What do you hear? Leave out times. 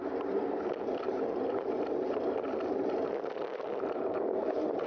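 Steady, muffled rush of wind and tyre noise picked up by a camera on a moving bicycle.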